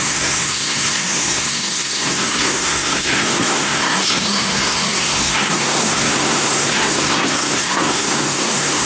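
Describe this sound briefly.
Automatic parallel paper tube making machine running: a steady, loud hissing machine noise with occasional short knocks.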